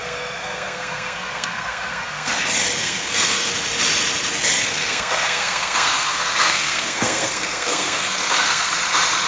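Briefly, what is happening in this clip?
Blue Evolution S+ steam cleaner with vacuum running. It starts as a steady hum with one clear tone.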